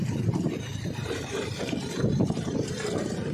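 Motorcycle running on the move, an uneven low rumble of engine and riding noise.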